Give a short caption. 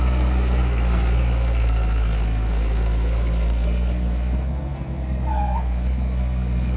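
Terex TSR-50 skid steer's engine running while the machine drives over dirt.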